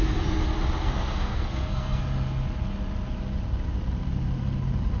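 A steady, deep rumbling drone with a few held low notes fading in and out. It is a cinematic sound-design bed with no impacts or shots.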